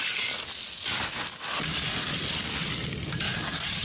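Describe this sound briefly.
Loose river gravel clattering and crunching as it is shovelled out of a large woven sack, with many small stone strikes.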